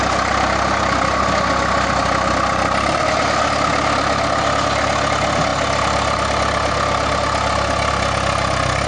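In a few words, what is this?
tractor engine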